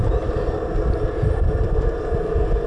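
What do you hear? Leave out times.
Garden-railway model train running, giving a steady multi-pitched hum.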